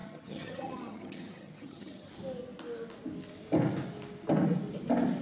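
Indistinct chatter of young children and adults in a school gym, with a few louder voice outbursts in the second half.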